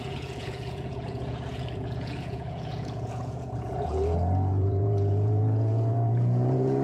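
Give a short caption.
Coaching launch's motor running steadily at low speed.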